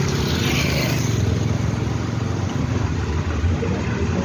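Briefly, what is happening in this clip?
Road traffic going past close by: motorcycles and cars passing over a steady low engine rumble, with a few swells as vehicles go by.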